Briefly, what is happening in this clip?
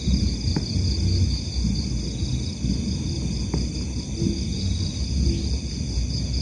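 A steady chorus of night insects chirring, over a low background rumble with a few faint clicks.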